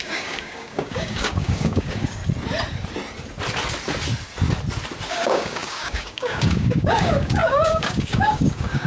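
Hurried footsteps and handling noise with short breathy vocal sounds, and a few squeaky rising and falling tones about seven seconds in.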